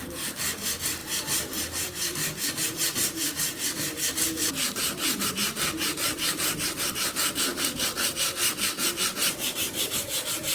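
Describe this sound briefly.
Sandpaper rubbed by hand back and forth over a worn wooden saw handle.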